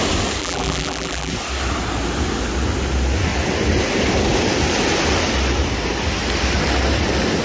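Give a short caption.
Small surf breaking and washing up over a sandy, pebbly shore, with wind rumbling on the microphone.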